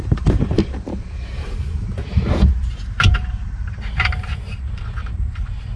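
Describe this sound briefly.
Hands handling a replacement Bose car audio amplifier and plugging the trunk wiring harness connectors into it: scattered light clicks and knocks of plastic and metal over a steady low rumble.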